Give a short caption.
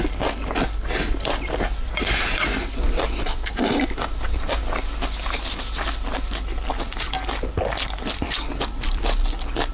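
Close-miked eating sounds: a person chewing and biting food, with many small wet clicks and crackles and a few louder mouth sounds along the way.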